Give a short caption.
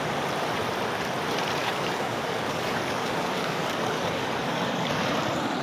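Fast river water rushing over rocks in rapids, a steady loud rush.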